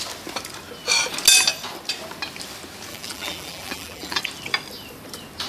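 Metal spoon scraping and clinking against ceramic dishes, with one loud ringing clink about one and a half seconds in, then scattered light taps.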